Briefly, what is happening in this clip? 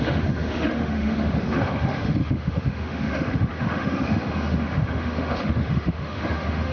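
Diesel engines of excavators and dump trucks working, a heavy steady rumble whose pitch rises and falls with load, with scattered clanks and knocks of machinery.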